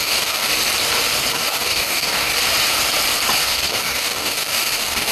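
Sliced onions with ginger and garlic paste frying in hot oil in a nonstick pan: a steady sizzle, the stage where the paste's raw smell is cooked off. A wooden spatula stirs through it, with a few light clicks against the pan.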